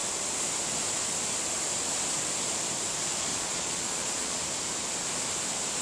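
A cascade of Iguazu Falls close by: a loud, steady rush of falling water crashing onto rocks.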